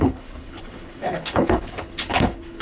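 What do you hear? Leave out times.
Cut MDF panels being set down and stacked on a wooden workbench: a series of sharp wooden knocks, some in quick pairs, as board strikes bench and board.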